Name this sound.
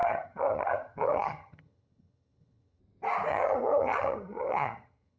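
dog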